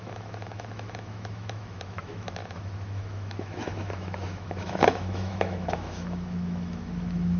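Fingers handling and turning a small cardboard box: scattered light taps and rubs against the card, with a louder knock about four and a half seconds in, over a steady low hum.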